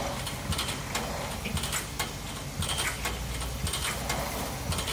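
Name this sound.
pile driver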